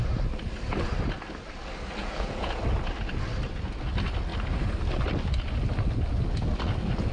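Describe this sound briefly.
Mountain bike descending a trail at speed: wind buffeting the microphone over a steady rumble of the ride, with scattered short knocks and rattles from the bike over rough ground.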